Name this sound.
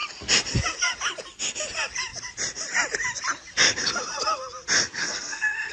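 laughter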